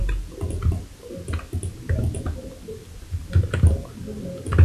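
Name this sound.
keyboard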